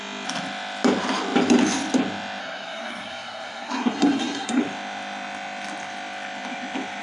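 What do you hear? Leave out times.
A steel ladle clinking and scraping against a steel saucepan of boiling milk tea as it is stirred and ladled, in scattered knocks over a steady background hum.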